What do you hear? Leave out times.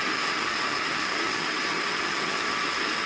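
Electric angle grinder spinning up to a steady high whine while it grinds a cast lead fishing sinker.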